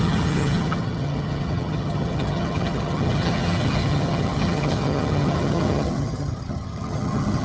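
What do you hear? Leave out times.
JCB backhoe loader's diesel engine running steadily under load while the machine pushes and spreads gravel with its front bucket.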